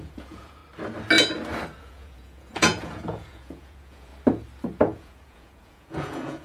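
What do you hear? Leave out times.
Steel bar stock being picked up, set down and slid on a wooden workbench: a string of knocks and clinks with some scraping, about six in all, with a faint low hum underneath.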